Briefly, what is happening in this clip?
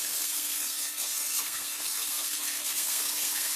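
Flow abrasive waterjet cutting through rock: a steady, loud hiss of the high-pressure jet and spraying water, with a steady hum underneath.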